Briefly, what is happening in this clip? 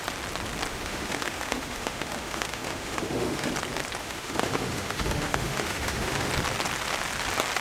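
Steady rain falling with a constant patter of drops.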